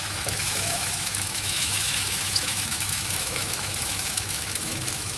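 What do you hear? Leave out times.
Brown rice dosa batter sizzling on a hot cast-iron tawa as it is spread in circles with a ladle. The sizzle is steady and grows gradually quieter.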